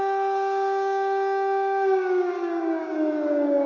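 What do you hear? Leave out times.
Civil defence air raid siren sounding across the city, holding one steady high tone.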